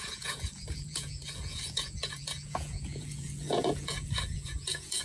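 Chopsticks scraping and tapping against a steel wok as food is stir-fried, with many short clicks throughout. A short louder sound comes a little under four seconds in.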